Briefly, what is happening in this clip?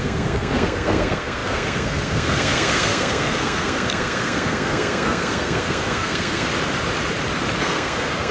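Ocean surf breaking and washing over rocks below, with wind buffeting the microphone. The wash rises and falls in surges.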